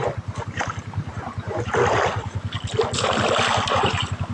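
A small boat's engine running with a steady, rapid putter, with two bursts of splashing, about two seconds in and again from about three to four seconds, as a hooked skipjack tuna is hauled to the surface on a hand line.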